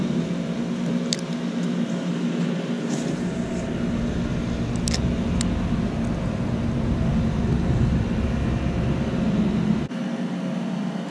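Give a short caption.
Small engine of lawn-care equipment running steadily with a low hum, with a few light clicks over it.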